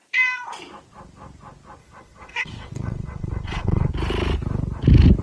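Domestic cat giving a short meow about half a second in, then purring steadily from about two and a half seconds in. The purring gets louder near the end as the cat comes right up to the microphone.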